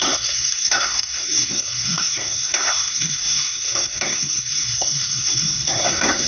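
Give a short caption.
Chopped onions and green chillies sizzling in hot oil in a frying pan, stirred with a metal spoon that scrapes and clicks against the pan now and then.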